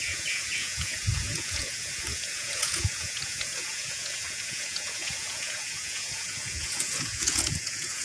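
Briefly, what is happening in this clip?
Potato slices deep-frying in hot oil in an iron kadai: a steady high sizzling hiss with occasional faint crackles.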